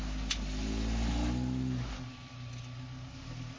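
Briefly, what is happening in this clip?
A 1985 Toyota rock crawler's engine revs up and drops back again and again as the truck climbs over rock ledges, with a few sharp clicks in between.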